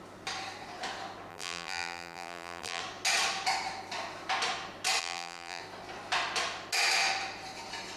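Chef's knife chopping on a glass chopping board: a run of sharp, irregular clacks, each with a short glassy ring, the loudest near the end.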